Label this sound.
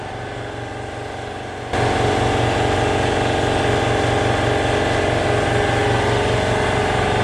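spray gun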